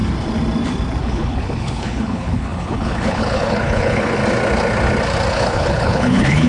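4x4 vehicle engines running with a steady low rumble. About five and a half seconds in, a louder engine comes up, revving.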